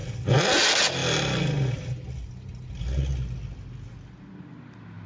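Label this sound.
sports car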